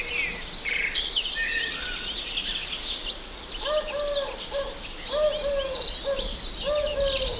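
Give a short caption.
Outdoor birdsong chorus: many small birds chirping and trilling at once.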